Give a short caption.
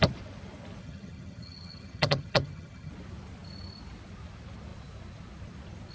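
Sharp hollow knocks on the canoe, such as a paddle striking the hull.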